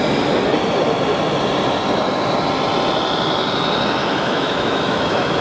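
Steady, dense din of a busy exhibition hall, with a faint high whine rising from about one and a half seconds in.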